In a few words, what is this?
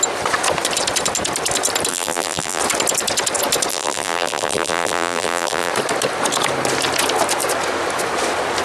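hatchet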